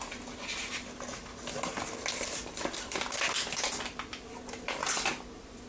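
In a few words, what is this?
card pack wrapper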